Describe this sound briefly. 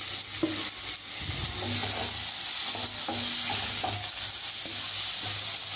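Chopped vegetables (cabbage, capsicum, tomato, onion) sizzling in hot oil in a kadai, with a steady high hiss, while a wooden spatula stirs and scrapes them around the pan in repeated short strokes.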